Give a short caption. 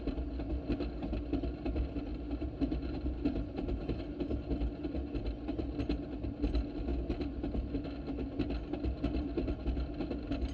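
Railroad speeder (track motorcar) running steadily along the rails, its small engine holding an even, unchanging drone with a low rumble beneath.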